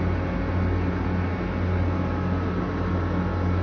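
Steady low electrical hum with an even hiss over it, from the refrigeration unit of a frozen-goods vending machine running.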